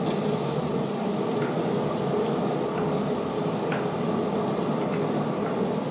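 Small potatoes sizzling in a cast-iron skillet on a pellet grill as they are stirred with a wooden spoon. The sizzle is steady, with a few light clicks of the spoon against the pan.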